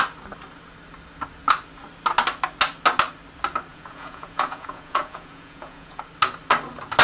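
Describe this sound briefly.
Irregular clicks, taps and crinkles of thin aluminium foil loaf pans being handled on a stainless-steel worktop while oil is brushed into them, often several in quick succession.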